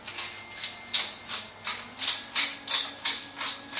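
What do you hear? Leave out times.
Thermomix being set.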